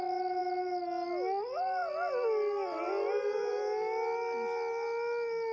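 Several coyotes howling together: long overlapping howls at different pitches that waver and glide up and down, then slide down and break off together near the end.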